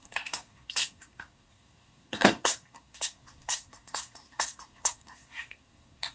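Purple slime being pressed and patted by hand, making a run of sharp clicks and pops a few times a second, with one heavier squish about two and a half seconds in.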